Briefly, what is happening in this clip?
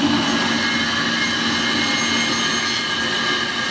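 Meat band saw running steadily, a constant motor whine under the rasp of its blade cutting through dry-aged beef and bone as porterhouse steaks are sliced.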